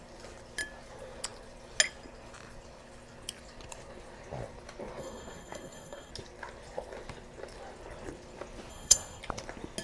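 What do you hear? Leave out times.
Spoons and dishes clinking against bowls at a meal table, with soft handling noise between. A few sharp clinks stand out.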